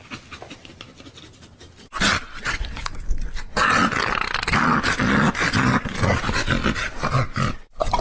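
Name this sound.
dog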